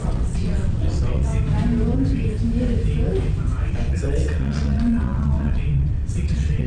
In der Seilbahn nach der Lauchernalp
In der Seilbahn, so modern dass nichts mehr tönt, wir sind begleitet und fahren hoch auf die Alp. die Gespräche sind nicht über das Sehen und die fernen und doch so nahen Berge im Wallis, alles 3000er
8 July 2011, ~18:00